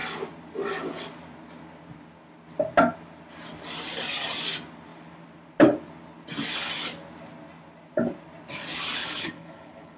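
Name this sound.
hand plane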